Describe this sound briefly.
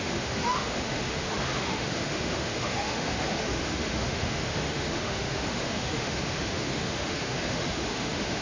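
Small waterfall pouring through a stone weir into a pool: a steady, even rush of falling water.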